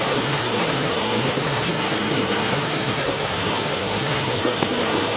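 Steady hiss of heavy rain falling outside, with a faint low hum underneath.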